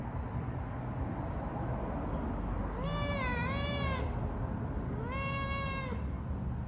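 Tabby-and-white cat meowing twice while its belly is being rubbed: a first meow about three seconds in that dips in pitch midway and rises again, then a second, steadier meow a second later.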